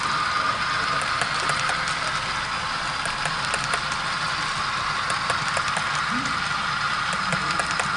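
HO scale model covered hopper cars rolling past on the track: a steady rolling whir with light, irregular clicks.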